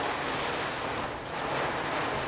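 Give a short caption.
Heavy rain beating on a car's roof and windows, heard from inside the cabin as a loud, steady dense roar.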